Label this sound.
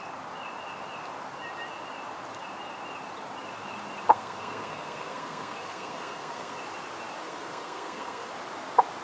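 outdoor ambience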